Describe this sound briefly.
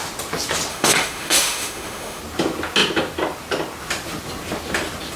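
Irregular light clicks, taps and clatter of hands working on a car's plastic interior trim and small screws.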